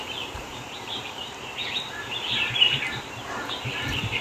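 Small birds chirping and twittering faintly in the surrounding trees over a soft outdoor background hiss, with a couple of soft low bumps.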